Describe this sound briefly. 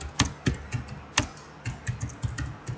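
Computer keyboard typing.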